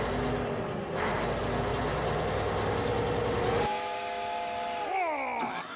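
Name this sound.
vehicle engine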